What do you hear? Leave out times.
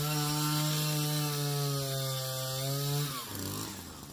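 Gas-powered two-stroke post hole auger drilling a post hole in soil.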